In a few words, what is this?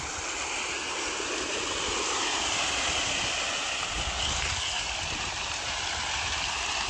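fish splashing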